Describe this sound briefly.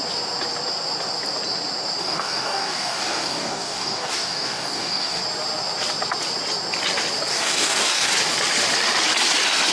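Steady high-pitched drone of insects.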